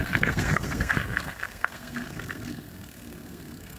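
Bafang BBSHD mid-drive electric bike ridden over a bumpy grass and gravel track: rattling and knocking from the bike over the bumps, with one sharp click a little under two seconds in. It gets much quieter from about two seconds in as the bike slows.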